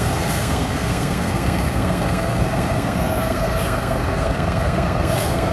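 Intercity coach's diesel engine running slowly with a steady low rumble, with two short air-brake hisses, one just after the start and one near the end.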